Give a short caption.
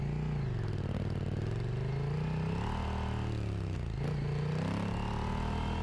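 KTM 890 Adventure's parallel-twin engine heard through an Akrapovic slip-on silencer, close to the muffler. It runs steadily at low revs.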